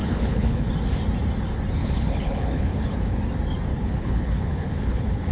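Steady low rumble of room noise in a large, crowded mosque prayer hall while the congregation is silent in prostration.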